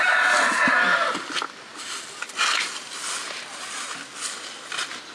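A rooster crowing once, a call of about a second and a half, followed a little over a second later by a brief, sharp, loud sound.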